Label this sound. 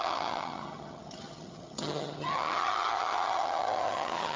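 arrow impact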